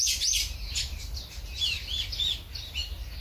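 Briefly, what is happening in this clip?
Small songbirds chirping and calling in quick, repeated bursts of high notes, on and off throughout, some bursts louder and closer than others.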